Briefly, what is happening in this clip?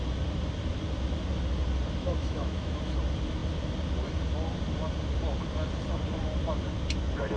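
Steady flight-deck noise of an airliner in flight: a loud, even low rush of airflow and engines filling the cockpit.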